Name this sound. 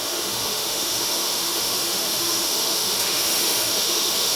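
hot air station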